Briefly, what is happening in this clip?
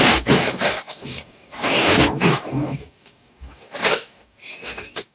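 Objects being handled and shifted on a tabletop: rubbing and rustling in uneven bursts.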